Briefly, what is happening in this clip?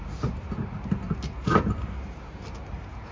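A run of clunks and knocks as a tyre on a steel wheel is handled and fitted onto a van's hub, some with a short metallic ring, over a steady low rumble.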